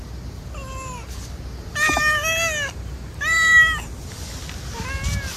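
Calico cat meowing four times, the second and third calls louder and longer than the faint first and last.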